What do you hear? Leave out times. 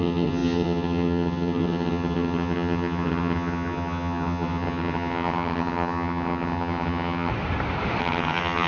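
Fire engine on an emergency response: loud engine and road noise as the truck approaches and turns past.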